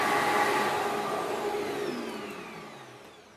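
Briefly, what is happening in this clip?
Liectroux G7 self-emptying dock's suction motor starting abruptly and running steadily with a high whine as it sucks the debris out of the docked robot vacuum's dustbin.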